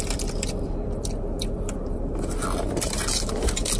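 Low steady rumble of a car cabin, with faint crunching of a crispy snack and scraping and rustling of snack packaging.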